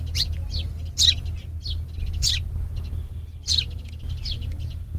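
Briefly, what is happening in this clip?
House sparrows chirping.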